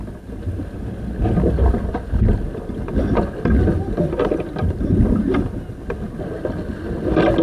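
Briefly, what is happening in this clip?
Sailing keelboat under way: a steady rush of wind and water along the hull, with knocks and rustles as the crew work lines and the spinnaker pole on deck. There are three louder noisy bursts.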